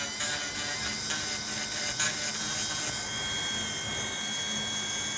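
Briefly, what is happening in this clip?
Electric nail file (e-file) running steadily with a small cone-shaped bit lightly working the cuticle area of a nail, giving a steady high-pitched whine.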